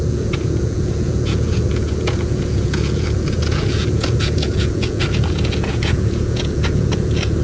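Snips cutting through gasket material: a run of small crisp snips, uneven in spacing, over a steady low hum.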